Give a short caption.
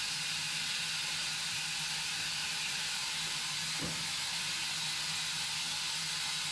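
Steam locomotive's safety valve blowing off.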